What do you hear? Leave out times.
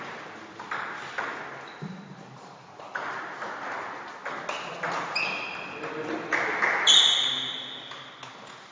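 Table tennis ball clicking off paddles and the table in quick rallies, with pauses between points.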